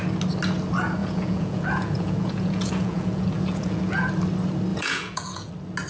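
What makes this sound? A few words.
dog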